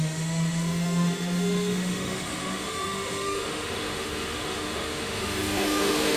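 Spindle of a Samsung MCV-50 vertical machining center accelerating from 5,000 toward 12,000 rpm. It gives a whine that rises in pitch over the first few seconds, then holds steady, getting a little louder near the end.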